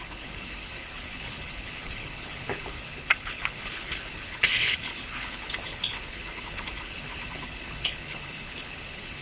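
Small animal noises over a steady background hiss: a few soft clicks and one short scratchy rustle about four and a half seconds in, as a Bengal cat licks a puppy and the two shift on their fabric bed.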